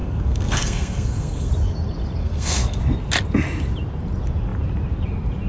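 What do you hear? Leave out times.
Spinning rod being cast.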